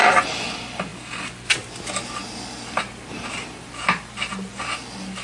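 A few light metallic clicks and taps as a pedal and hex key are worked against a bicycle crank arm while the pedal is threaded on, the first click the sharpest, the rest sparse and faint.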